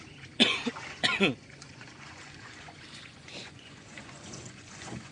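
Water trickling and dripping from a fishing net as it is hauled out of the river into a boat. About a second in, a person's voice gives two short, loud bursts.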